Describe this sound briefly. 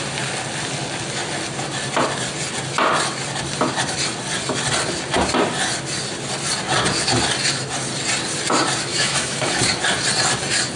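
Wooden spatula stirring and beating thick choux dough in a stainless steel saucepan, with flour just tipped into the hot butter liquid being cooked into a paste. A steady scraping runs throughout.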